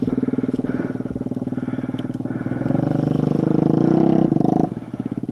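Dirt bike engine running with a fast, even firing pulse, revving up over a couple of seconds and dropping back abruptly about four and a half seconds in.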